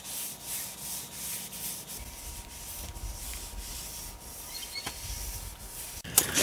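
Cloth rag wiping down a sanded fibreglass boat hull: quick, even rubbing strokes, about three a second, with a louder stroke near the end.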